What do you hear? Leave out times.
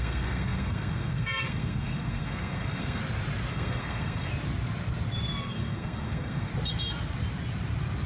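Street traffic: a steady low rumble of passing motor vehicles, with several short horn toots scattered through it.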